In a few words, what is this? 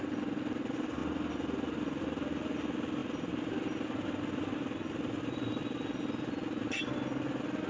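motor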